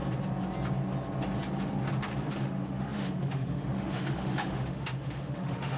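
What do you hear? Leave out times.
Peugeot 205 rally car's 1.9-litre four-cylinder engine running hard at speed, heard inside the cabin, under a constant crackle and rattle of stones and loose surface hitting the car.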